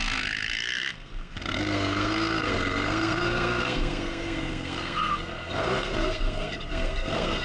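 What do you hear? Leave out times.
Honda CRF four-stroke dirt bike engine revving hard and easing off again and again around a motocross lap.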